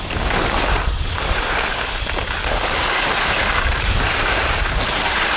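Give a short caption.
Snow hissing and scraping under a rider sliding downhill, mixed with wind buffeting the action camera's microphone.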